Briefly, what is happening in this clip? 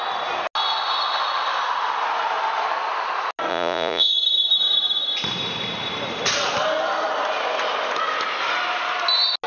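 Sound of an indoor futsal match in an echoing gym: many voices shouting from players and spectators, with the ball thudding off feet and the hard court. Several brief, steady shrill tones come through, and the sound jumps a few times where the footage is cut.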